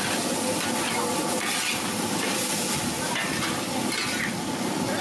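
Hot oil sizzling in a large flat iron wok while metal spatulas scrape across its surface, with several sharp clicks of metal on metal.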